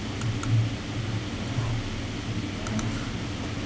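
A few faint, scattered clicks of a computer mouse, over a low steady hum.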